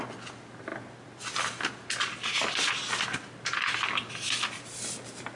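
Paper rustling in several short bursts as a kit instruction sheet is handled.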